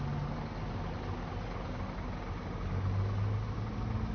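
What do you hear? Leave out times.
City diesel buses pulling in and driving off, engines running with tyre hiss on a wet road.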